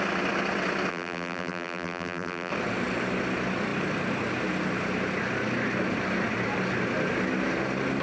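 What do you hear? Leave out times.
Engines of a fire engine and other emergency vehicles running steadily, a heavy truck idling. The sound changes abruptly several times.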